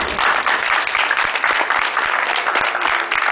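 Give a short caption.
A room full of students applauding, many hands clapping at once.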